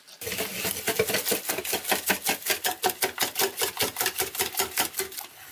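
Wire whisk beating cornbread batter in a ceramic bowl, rapid rhythmic strokes of about six a second with the wires tapping the bowl. Near the end the strokes turn softer and slower before stopping.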